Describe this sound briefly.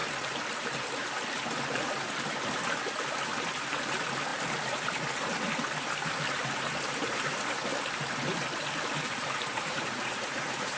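Small mountain creek running over rocks, a steady rush of water with no change throughout.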